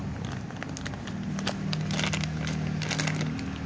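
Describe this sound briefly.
A small cardboard box being opened by hand and a plastic-bagged part lifted out: crinkling plastic and cardboard rustling.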